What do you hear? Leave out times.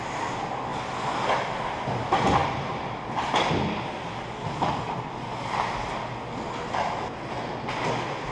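Ice hockey play in an ice rink: a continuous din of skates on the ice, with sharp clacks of sticks and puck, echoing in the arena.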